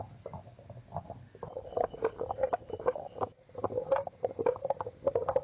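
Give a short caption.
Wet masala being ground in a traditional stone wet grinder (aattukal): the hand-turned cylindrical stone pestle knocks and scrapes against the stone mortar through the wet paste in a quick, irregular clatter.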